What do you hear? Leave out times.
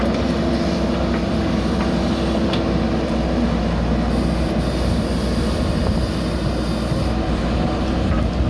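JCB backhoe loader's diesel engine running steadily under load as the backhoe digs a trench, with a few sharp clanks from the bucket and arm.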